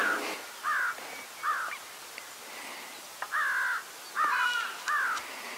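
Crows cawing: six harsh caws in two groups of three, with a pause of about a second and a half between the groups.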